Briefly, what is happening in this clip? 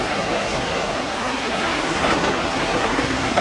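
Surf and breaking waves washing steadily, with gusty wind on the microphone.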